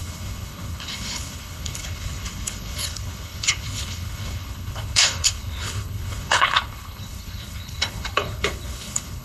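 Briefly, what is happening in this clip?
A steel hand tool scraping and clinking against the tiller's steel chain case, with several sharp metal clinks.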